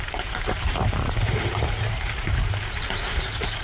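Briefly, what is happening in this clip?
Soft, scattered clicks and rustles of cooked catfish pieces being picked off a paper-towel-lined plate by hand, over a low steady background rumble.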